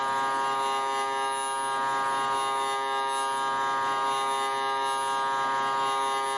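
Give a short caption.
CNC lathe at work, giving a steady whine with many overtones.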